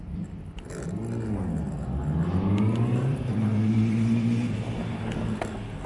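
A motor vehicle engine accelerating nearby: its pitch climbs, drops back as at a gear change about one and a half seconds in, climbs again and holds steady, loudest just past the middle.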